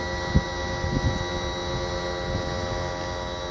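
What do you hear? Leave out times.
Hydraulic lift of a Razorback pickup bed running with a steady hum as the cargo floor lowers.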